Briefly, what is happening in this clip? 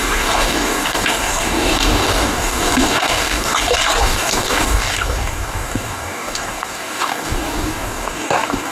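Shallow river water splashing, with a run of sharp splashes and clicks as a small hooked fish is reeled in and landed by hand.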